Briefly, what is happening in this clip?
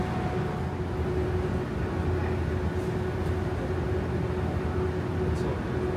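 Steady background hum of a supermarket shop floor, with a constant droning tone running through it and a few faint clicks.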